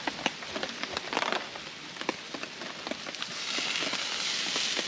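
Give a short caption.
Wood campfire crackling with many sharp pops, under a steady hiss.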